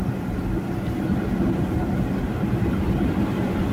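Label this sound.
car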